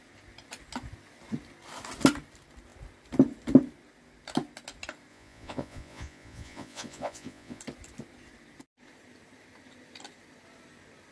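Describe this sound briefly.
Irregular clicks, taps and scraping of a screwdriver and loose metal parts on a chainsaw's two-stroke engine as it is taken apart, with caked dirt being scraped out of the crankcase. A few louder knocks stand out among the lighter clinks.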